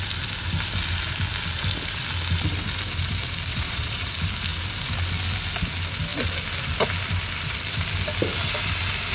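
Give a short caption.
Chicken and bell pepper sizzling on a hot stone slab over a wood fire: a steady frying hiss, with a few sharp clicks of a metal blade on the meat and stone.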